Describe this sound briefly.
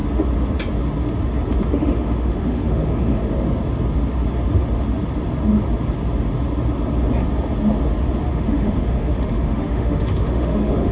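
Steady low running rumble heard from inside the cabin of an E4 series Max double-decker Shinkansen, with a few faint clicks over it, as the train pulls into a station.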